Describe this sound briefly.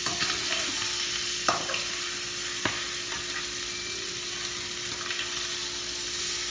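Food sizzling as it fries in a pan, with a few sharp clicks of a utensil against the pan.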